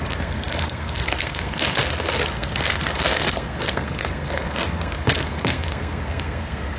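Plastic Hawaiian Punch candy bag crinkling as a cat digs into it with its paw, a quick run of crackles that stops about five and a half seconds in.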